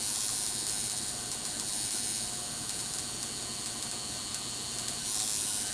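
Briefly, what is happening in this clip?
Electric tattoo machine buzzing steadily while its needle works ink into the skin of a forearm.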